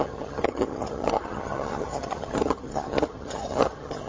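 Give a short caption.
Soft freezer frost being scraped up by hand and crunched between the teeth: a dense, irregular run of crisp crunches and crackles over a steady low hum.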